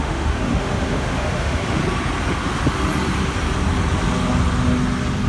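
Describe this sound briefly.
Fire engine's diesel engine running as the truck pulls out, turns and drives away.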